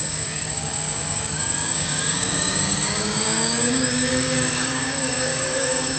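A radio-controlled CL-84 tilt-wing model's propellers throttling up for a vertical takeoff: a steady whine that rises in pitch from about one and a half seconds in as the model lifts off, then holds.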